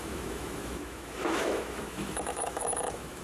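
A muffled bang from fireworks going off in the neighbourhood, heard indoors about one and a half seconds in, followed by a quick run of rattling clicks.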